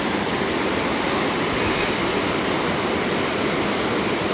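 Steady rushing of a swollen, fast-flowing river current running past rocks near the bank.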